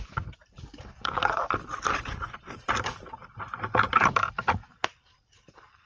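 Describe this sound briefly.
Asian elephant feeding.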